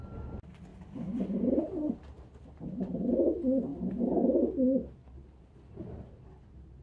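Racing pigeons cooing: two bouts of low, warbling coos, the first about a second in and the second longer, starting about three seconds in, with a fainter coo near the end. A sharp click at the very start.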